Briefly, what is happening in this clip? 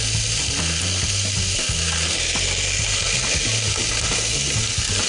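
Minced-meat kebab balls frying in a hot pan, a steady sizzle.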